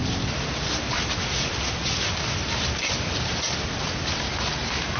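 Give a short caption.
Paintbrush scrubbing paint onto rough concrete: a scratchy rubbing of brush strokes with a few light clicks and knocks.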